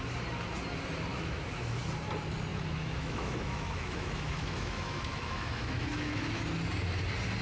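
Heavy-duty pickup truck engine idling steadily with a low hum.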